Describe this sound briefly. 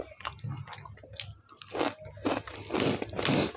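Close-miked chewing of chicken biryani eaten by hand: wet, smacking mouth clicks and bites that come in uneven bursts, between which fingers squish and mix the rice on a steel plate.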